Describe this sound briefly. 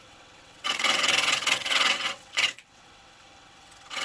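Carbide woodturning tool cutting the outside of a spinning, out-of-round wood blank on a lathe, rough turning it to round.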